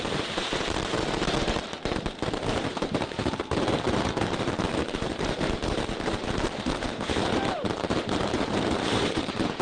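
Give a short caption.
Firecrackers and aerial fireworks going off.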